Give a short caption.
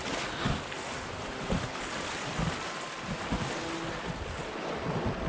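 River water rushing and splashing against the bow of an inflatable kayak running a small rapid, with wind buffeting the microphone and several low thumps as waves slap the hull.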